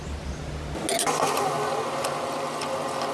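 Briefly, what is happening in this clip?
Pencil drawing on a flat steel blank cut from a circular saw blade, lying on a wooden workbench: faint scratching with small ticks and squeaks as the tip moves over the metal.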